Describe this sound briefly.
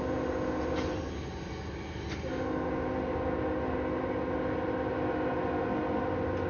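Locomotive air horn blowing in the grade-crossing pattern, heard from inside the cab.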